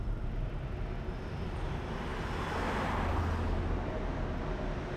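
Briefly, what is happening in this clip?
City street traffic heard from a moving bicycle.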